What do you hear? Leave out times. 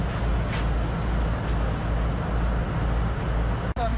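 Fire truck engine running steadily under a broad hissing rush.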